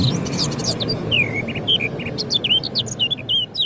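Small birds chirping: a quick string of short, high calls, many of them sliding downward, coming faster toward the end.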